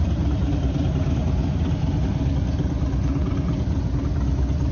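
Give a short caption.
Motorcycle engine running on the move.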